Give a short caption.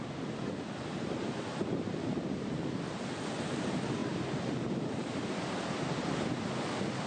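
The steady rush of Niagara's Horseshoe Falls at close range, mixed with wind buffeting the microphone.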